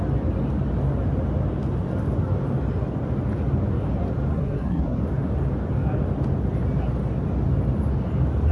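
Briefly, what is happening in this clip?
Busy city street ambience: many passers-by talking over a steady low rumble of traffic.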